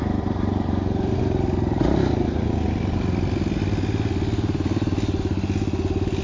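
Kawasaki 110 dirt bike's engine running steadily under way, heard from the rider's seat, with a slight swell in engine note about two seconds in.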